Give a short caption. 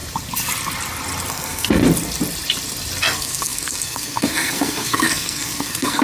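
Battered banana and sweet potato pieces deep-frying in hot oil.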